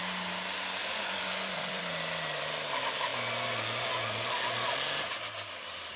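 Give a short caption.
Farmall pulling tractor's turbocharged diesel engine at full power, hauling the sled on a tractor-pull run.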